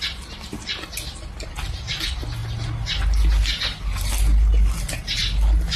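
Close-miked eating of fried momos: crisp bites and chewing with wet mouth clicks at irregular intervals, and a heavier low rumble of chewing or handling about three to five seconds in.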